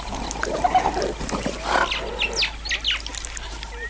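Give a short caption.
Spotted hyenas feeding on a rhino carcass: scattered wet tearing, crackling and chewing sounds as they bite into the hide and meat, with faint bird chirps.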